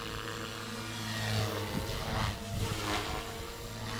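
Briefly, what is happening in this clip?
Compass Warp 360 electric RC helicopter flying with 3D rotor blades: a rotor and motor whine that keeps rising and falling in pitch and loudness as it manoeuvres.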